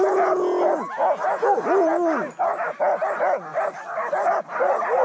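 Many sled dogs yipping, whining and barking at once, a dense chorus of short rising-and-falling yelps. One dog holds a longer, steady whine near the start.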